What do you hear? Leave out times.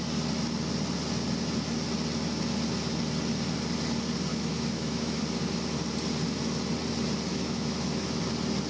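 Single-engine piston propeller plane's engine and propeller droning steadily at cruise, heard from inside the cabin along with the rush of air.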